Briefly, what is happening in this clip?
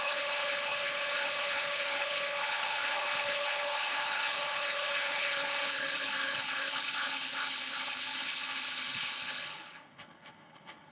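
Electric motor drive of a Carson Goldhofer STN-L3 model trailer's loading ramps.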